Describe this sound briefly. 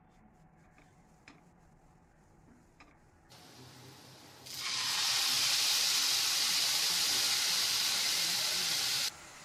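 A plastic spoon stirring and scraping grated coconut in a nonstick kadhai.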